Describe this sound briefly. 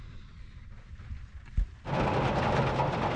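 Heavy rain on a van, heard from inside.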